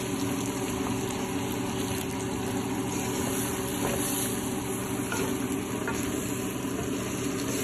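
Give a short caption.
Pork and tomatoes frying in a stainless steel pan as sliced potatoes are tipped in and stirred with a wooden spoon: steady sizzling with occasional light knocks and scrapes of the spoon.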